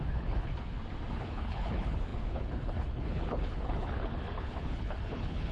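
Wind buffeting the microphone over the steady low rumble of a car driving on a rough, stony dirt road, with scattered clicks and knocks from gravel under the tyres.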